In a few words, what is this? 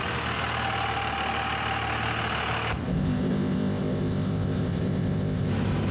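diesel engine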